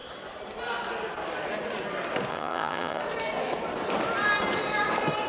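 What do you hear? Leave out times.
Spectators shouting and talking in an echoing school gymnasium during a high-school wrestling bout.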